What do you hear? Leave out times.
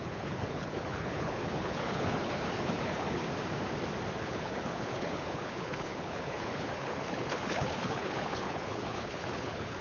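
Ocean surf rushing over and breaking against rocks, a steady wash of water.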